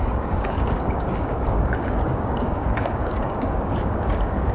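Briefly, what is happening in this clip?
River water lapping and gurgling against a rocky bank, a steady wash with a few faint ticks scattered through it.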